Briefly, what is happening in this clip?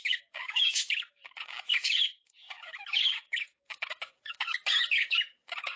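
Male budgerigars chirping and chattering in a quick, unbroken stream of short notes and squawks.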